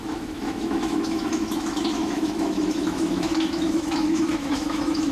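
Wort running from the mash tun's valve into a plastic jug, a steady splashing pour. The brewer is drawing off the first cloudy runnings to recirculate them (the vorlauf).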